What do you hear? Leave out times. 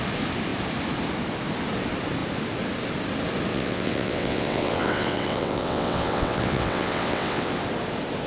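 Sea surf breaking and washing up a sandy beach among rocks.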